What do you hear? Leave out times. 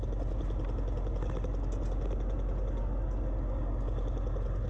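Humvee engine running steadily at close range.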